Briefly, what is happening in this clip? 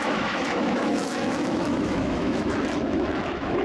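Dassault Rafale's twin Snecma M88 turbofans in afterburner during a display turn.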